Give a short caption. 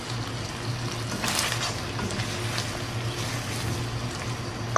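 Chicken pieces sizzling in oil in a nonstick pan while curry powder is stirred in with a silicone spatula.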